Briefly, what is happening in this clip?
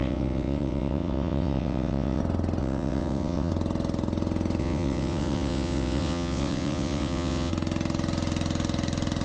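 Engine of a motorised outrigger boat (bangka) running steadily while the boat is under way: a loud, even drone that holds its pitch throughout.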